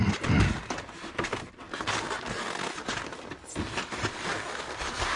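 Cardboard box and foam packaging insert being handled and slid apart: continuous rustling and scraping with scattered clicks and a few soft knocks.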